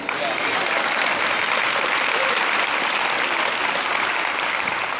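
A large audience applauding, with voices mixed in. The clapping swells in the first second, holds, then slowly dies away toward the end.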